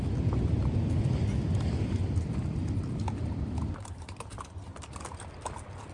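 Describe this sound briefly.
Shod horses' hooves clip-clopping in a busy, irregular patter of clicks.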